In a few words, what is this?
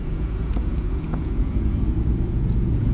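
road traffic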